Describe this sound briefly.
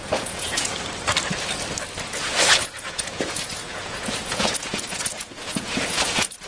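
Samoyed puppy panting and moving about close by, with irregular rustles and scattered light taps.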